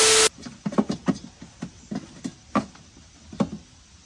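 A half-second burst of TV-style static with a steady beep tone from a video transition effect, followed by a series of short, sharp knocks and clicks, irregularly spaced.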